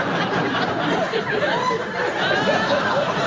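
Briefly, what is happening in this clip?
Studio audience laughing.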